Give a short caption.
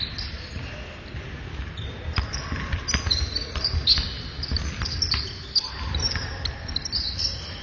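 A basketball dribbled on a hard indoor court in irregular thumps, with sneakers squeaking in short high chirps as the players cut and defend.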